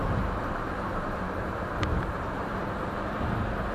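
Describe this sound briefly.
A car being driven, heard from inside the cabin through a dashcam microphone: steady engine and road noise.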